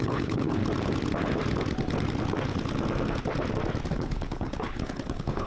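Several paintball markers firing at once in rapid streams, a dense run of overlapping shots with no break.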